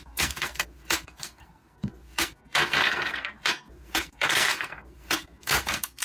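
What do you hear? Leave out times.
A plastic keyboard and its keycaps clattering against a glass desktop: a long irregular run of sharp clicks and clinks.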